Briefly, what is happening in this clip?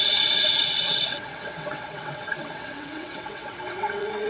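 Scuba regulator breathing heard underwater.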